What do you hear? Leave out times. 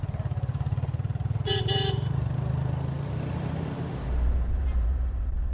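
Small motorcycle engine running with a fast, even pulse as it carries riders away.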